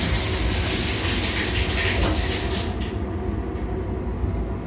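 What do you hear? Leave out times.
JR 285 series sleeper train running, heard from inside the car: a steady low rumble with a hum.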